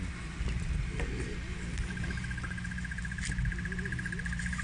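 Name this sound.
lion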